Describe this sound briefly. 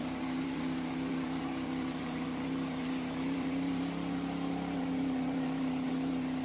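Pickup mud truck's engine held at steady high revs as it churns through a deep mud pit, the pitch only drifting slightly, with a hiss of spraying mud and water over it.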